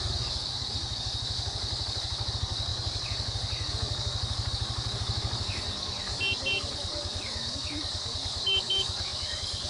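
An engine idling with a fast, even low putter, under a steady high drone of insects and short falling bird chirps. Two pairs of short beeps sound about six and a half and eight and a half seconds in.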